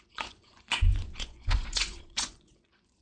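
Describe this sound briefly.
Close-miked eating of a sauced chicken drumstick: bites tearing meat off the bone and wet chewing with crunching, in irregular bursts with short pauses.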